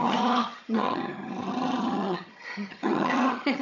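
Small dog growling in three rough stretches, the middle one the longest.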